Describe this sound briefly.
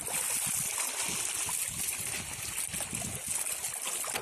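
Shallow seawater trickling and washing among rocks.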